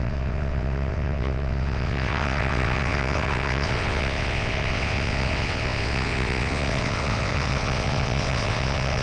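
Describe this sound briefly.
Caterpillar 3116 turbo diesel of an LMTV military truck idling steadily.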